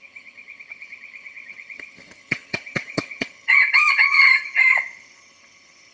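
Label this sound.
rooster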